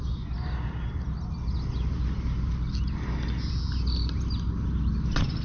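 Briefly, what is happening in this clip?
Handling noise as a hooked smallmouth bass is held and unhooked by hand.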